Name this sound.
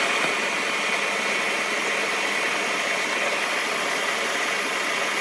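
lathe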